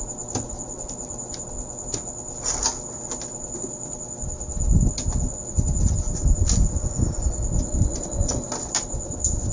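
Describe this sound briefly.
Clicks, taps and knocks of wires and a CRT TV's circuit board being handled and lifted out.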